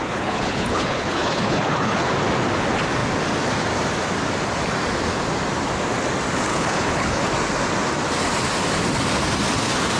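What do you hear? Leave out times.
Ocean surf breaking and washing through the shallows.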